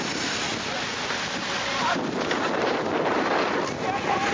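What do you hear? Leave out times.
Small portable fire pump engine running hard at high revs, pushing water out through the attack hoses, with people shouting over it.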